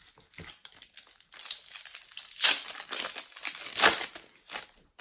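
Foil trading-card packet being torn open and crinkled by hand. A few faint ticks come first. From about one and a half seconds in there is dense crackling, loudest in two sharp peaks, before it dies away near the end.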